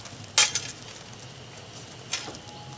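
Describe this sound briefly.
Small steel narrow-gauge ballast wagons rolling slowly as they are pushed by hand, with a low rumble and a few sharp clicks from the wheels on the rails.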